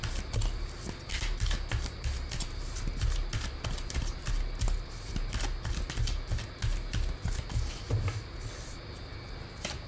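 A deck of tarot cards being shuffled by hand: a continuous, irregular run of soft card clicks and flicks, with low thumps from handling.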